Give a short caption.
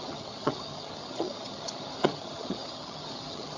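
Insects, such as summer cicadas or crickets, keeping up a steady high buzz, with a few light knocks scattered through it.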